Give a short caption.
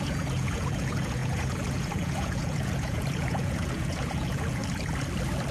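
A steady rush of noise, like floodwater flowing over a field, for most of the clip.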